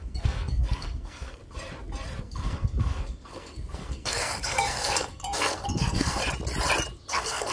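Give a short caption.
A goat being milked by hand into a metal pot.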